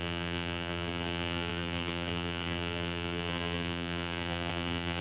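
Bubble film making machine running: a steady, even mechanical noise from its rollers, with a few faint steady tones over it.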